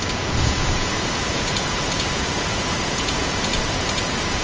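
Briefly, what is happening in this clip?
Scattered, irregular clicks of a computer mouse and keyboard, over a faint steady hiss with a thin steady tone.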